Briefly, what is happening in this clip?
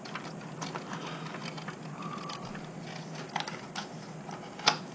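Irregular small clicks, taps and a brief scraping rustle as a tiny screw is worked out with a small screwdriver and the body shell is struggled off an RC crawler chassis.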